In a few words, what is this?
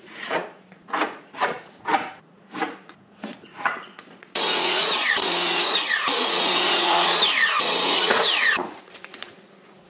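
power saw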